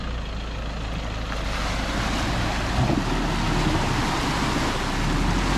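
Toyota Hilux pickup truck fording a shallow river: its engine running under the rush and splash of water around the wheels, growing louder from about two seconds in as the truck comes closer.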